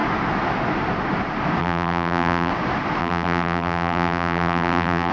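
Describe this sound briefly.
Steady road and tyre noise with engine hum, heard from inside a car driving through a road tunnel.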